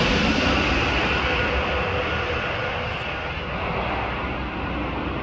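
Airbus A321neo jet engines on final approach, their sound fading as the airliner moves away after passing low overhead and leaving a low rumble.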